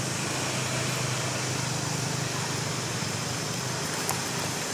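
Steady outdoor background: a low steady hum under an even high hiss, with only a faint tick about four seconds in and no monkey calls.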